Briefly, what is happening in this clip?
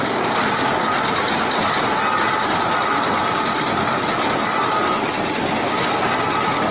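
Vintage stationary engine and the belt-driven geared plunger pump it powers, running together with a steady mechanical clatter.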